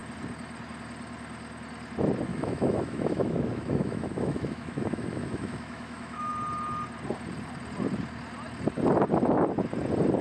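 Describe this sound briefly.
JCB skid-steer loader's diesel engine idling steadily.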